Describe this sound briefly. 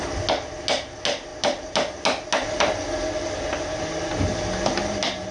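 Hammer driving small nails into a laminated chipboard panel.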